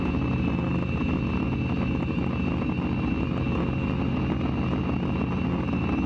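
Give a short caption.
Quadcopter's electric motors and propellers running steadily in flight, heard from a camera mounted on the craft: a loud, constant whir with a steady high whine over it.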